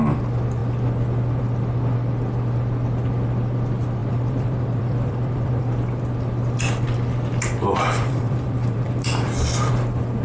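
A man drinking from a plastic drink bottle. The swallowing is barely heard under a steady low hum, and near the end come a few short clicks and rustles as the bottle is lowered.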